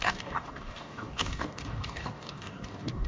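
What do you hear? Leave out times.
Choppy water lapping and slapping irregularly against the hull of a small outrigger boat, with wind on the microphone.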